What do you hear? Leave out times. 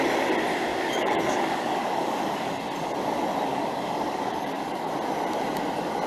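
Freight train passing at speed.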